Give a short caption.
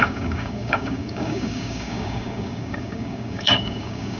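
Glass pipette clinking against a glass beaker as liquid is dispensed and drips into it: a scatter of small ticks and drips.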